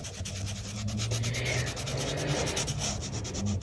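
Black Sharpie marker scribbling on paper, faint and rapid, with many quick short strokes as a small circle is filled in solid black.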